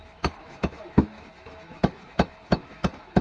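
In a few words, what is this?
fish chopping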